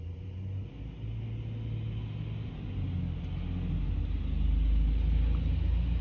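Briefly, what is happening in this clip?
Road traffic passing through a wet intersection.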